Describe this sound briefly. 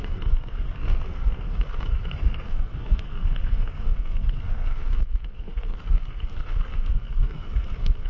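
Wind buffeting the microphone and a steady low rumble, as from a camera carried on a mountain bike riding over trail.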